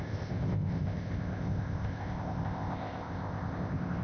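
Steady road noise of a car cruising at freeway speed, heard from inside the cabin.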